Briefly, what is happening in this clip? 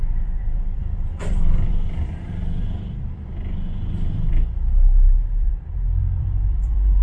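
London bus heard from inside, with a steady low engine and road rumble.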